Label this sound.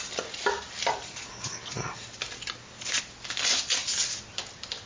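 drill press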